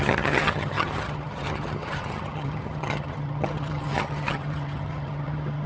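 Fig leaves and twigs rustling and crackling as a fig is picked by hand off the tree, loudest about the first second, with scattered small snaps after. A steady low hum runs underneath.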